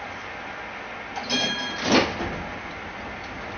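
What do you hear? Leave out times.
Interior of a DÜWAG Kurbelwagen tram, heard from inside the car. First come scattered clicks and knocks while the tram is quiet.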